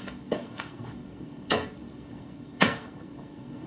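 Gas stove burner igniter clicking: separate sharp ticks about once a second, the two loudest near the middle.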